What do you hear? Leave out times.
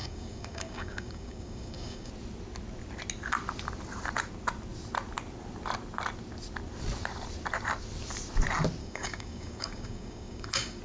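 Plastic parts of an emergency stop pushbutton clicking and rubbing as the red mushroom cap is fitted back onto the switch body.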